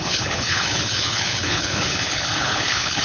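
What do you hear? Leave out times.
A 180-bar high-pressure washer runs with a steady low motor hum while its jet sprays water onto scooters.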